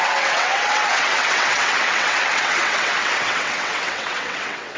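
Studio audience applauding, with a few voices calling out at the start; the clapping dies away near the end.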